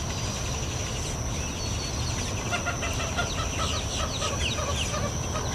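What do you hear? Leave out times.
Marsh birds calling with hen-like clucks and many small chirps over a steady high-pitched insect drone.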